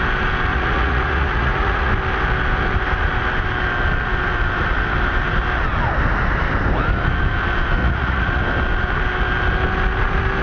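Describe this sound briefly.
Electric motor and propeller of a Blitz RC Super Skysurfer RC plane whining at a steady pitch, heard from the onboard camera over rumbling wind noise.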